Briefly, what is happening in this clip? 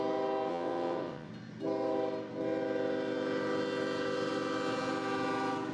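Union Pacific GE ES44AC freight locomotive sounding its multi-chime air horn in a series of long and short blasts for a grade crossing, growing steadily louder as the train approaches.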